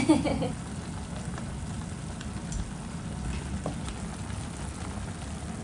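Earthenware donabe hot pot cooking over a gas burner: a steady sizzling hiss. A short cluster of wavering pitched sounds comes in the first second, and a few faint clicks follow later.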